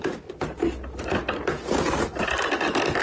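Cardboard advent calendar door being torn open by hand: a run of short scratchy rustles, tears and clicks of card and paper.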